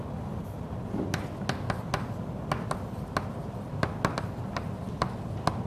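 Chalk writing on a blackboard: a string of sharp, irregular taps, a few a second, as the chalk strikes the board with each stroke.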